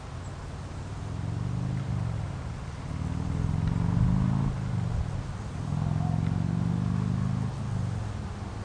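Engine hum of a motor vehicle, building from about a second in and changing pitch several times as it runs, easing off near the end.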